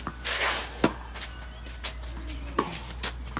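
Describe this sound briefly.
Tennis rally on a clay court.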